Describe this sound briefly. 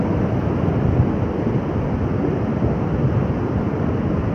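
Steady rush of whitewater rapids of the Ocoee River around a paddle raft, with wind buffeting the microphone. It rises briefly louder a few times.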